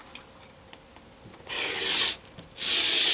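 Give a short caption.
Rotary cutter blade rolling along the edge of an acrylic quilting ruler, slicing through flannel on a cutting mat in two strokes.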